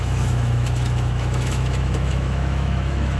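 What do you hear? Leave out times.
Yamaha Viking side-by-side's single-cylinder engine running as it drives through dry brush, with weeds and branches scraping and crackling against the body.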